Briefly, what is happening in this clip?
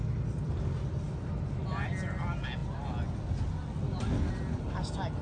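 City bus running, heard from inside the passenger cabin as a steady low engine and road drone, with voices talking over it at times.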